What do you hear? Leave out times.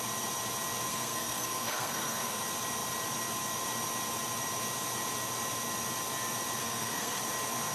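Bryant high-speed motorized spindle running during its final run-off test.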